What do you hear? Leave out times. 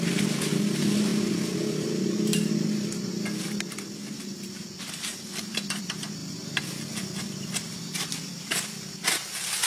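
Scattered sharp cracks and rustles of a long-pole harvesting sickle (egrek) working at an oil palm's fronds and fruit stalks.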